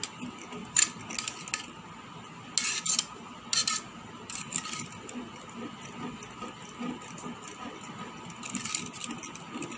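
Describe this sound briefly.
Metal spoon clinking and scraping against the side and bottom of a metal pot while stirring thick rice pudding, in scattered short runs of taps.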